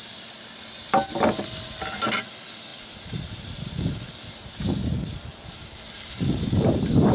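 Thick strip loin steak sizzling steadily on a kamado grill grate over coals at around 650 degrees, the start of a hard sear. Metal tongs clink and ring against the grate a few times in the first couple of seconds, and low, dull swells of sound come and go in the second half.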